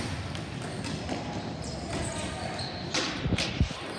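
Ball hockey play: sticks and the plastic ball clacking and knocking on the court, with a quick cluster of sharp hits about three seconds in, the loudest a hard knock near the end.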